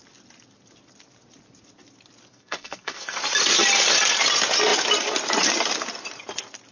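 Candle ice crystals tinkling and clinking with a glassy sound. Near silence at first, then two sharp clicks about two and a half seconds in, followed by a dense run of clinks that lasts about three seconds and dies away.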